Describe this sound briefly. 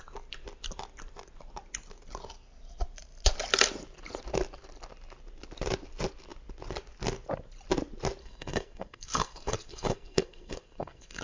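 Hard ice being bitten and chewed close to the microphone: a dense run of sharp crunches and crackles.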